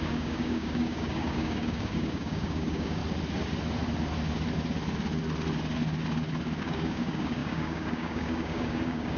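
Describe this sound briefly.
Sikorsky UH-60M Black Hawk helicopter hovering just above the ground: the steady beat of its main rotor over the drone of its two turboshaft engines.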